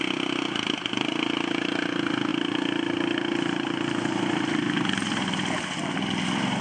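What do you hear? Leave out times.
Quad bike (ATV) engines revving up and down as the quads churn through deep mud.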